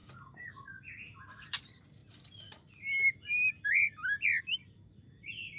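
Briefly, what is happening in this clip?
White-rumped shama singing.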